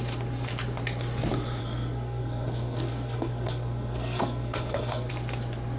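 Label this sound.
clicks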